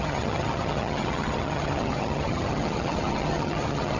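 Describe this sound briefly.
Steady rushing noise of a fast-flowing, flooded river, with a low rumble underneath.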